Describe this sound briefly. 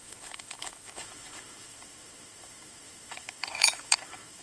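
Scattered short clicks and scrapes of a small wooden stick being worked by hand, with a metal ring on it, in clusters with quiet gaps between.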